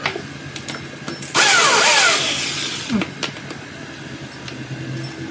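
A power drill runs in one short burst of just under a second, its pitch gliding as it winds down over about another second. A few light clicks and taps come before and after it.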